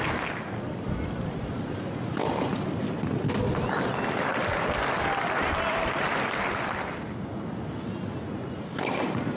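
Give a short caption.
Tennis play on a hard court: sharp racket strikes and ball bounces, broken by bursts of crowd applause and cheering after points.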